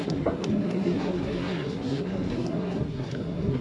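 An engine running steadily, a constant low hum, with a few faint clicks over it.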